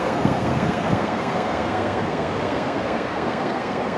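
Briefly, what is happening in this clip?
Steady noise of surf and wind, with wind buffeting the microphone.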